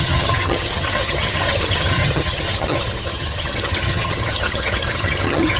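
Masala frying in oil in an aluminium pressure cooker, sizzling and bubbling steadily while it is stirred with a wooden spoon. The spoon knocks dully against the pot a few times, with a couple of sharper clicks.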